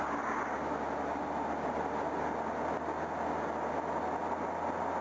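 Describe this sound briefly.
Car driving along, heard from a camera mounted on the outside front of the car: steady rushing wind and tyre-on-road noise.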